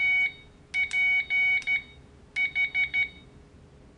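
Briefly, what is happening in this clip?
Morse code sent on a homemade plastic-spoon paddle keyer: its ATtiny85 chip drives a piezo tweeter fitted with a plastic tube as a resonator, giving high-pitched dits and dahs in character groups with short pauses between them.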